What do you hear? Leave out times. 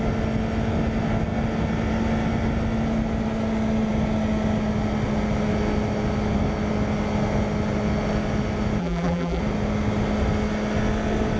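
Suzuki Bandit 600's inline-four engine running at a steady pitch under cruising throttle, with wind noise rushing over the microphone.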